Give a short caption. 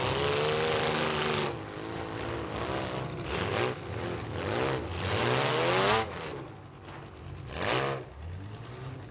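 Several demolition derby cars' engines revving hard, their pitch rising and falling again and again as they accelerate and back off, with sharp bangs of cars crashing into each other scattered through.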